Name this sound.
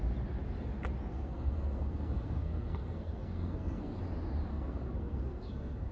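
outdoor ambience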